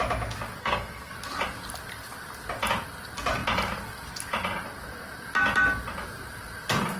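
Slotted spatula stirring rice in a pot of water, knocking and scraping against the pot's sides and bottom in short, irregular strokes. Two louder knocks come close together about five and a half seconds in.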